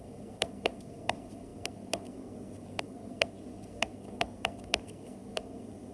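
Stylus tip tapping on a tablet's glass screen during handwriting: about a dozen short, sharp ticks at irregular spacing, over a faint steady room hum.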